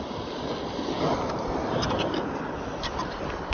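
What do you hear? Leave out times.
Water lapping and splashing against a kayak hull, with wind buffeting the microphone, and a few scattered small knocks.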